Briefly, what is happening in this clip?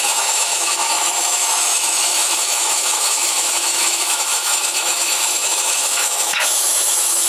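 Semi-automatic capsule filling machine running steadily, a continuous high rattling, rubbing noise, with a couple of light knocks as the capsule rings and tools are handled.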